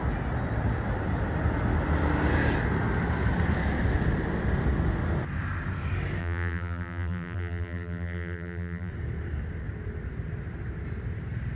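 Street traffic: cars and motorbikes running past as a steady, dense noise. About five and a half seconds in, it cuts abruptly to a quieter, steady outdoor hush.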